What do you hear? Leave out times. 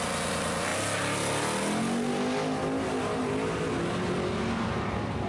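Drag race car accelerating hard down the strip at full throttle.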